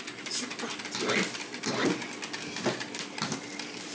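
Plastic toy battling top spinning in a plastic dish: a faint steady whir with a few scattered knocks.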